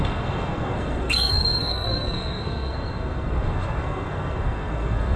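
Steady rushing of river water with an uneven low rumble. About a second in, a thin high whistle sets in and holds for about two seconds.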